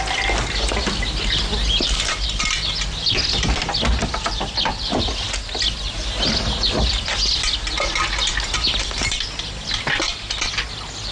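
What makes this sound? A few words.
liquid pouring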